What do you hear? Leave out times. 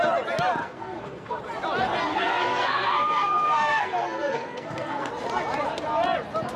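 Players on a soccer field shouting and calling to one another, their voices distant and overlapping, with a few sharp knocks.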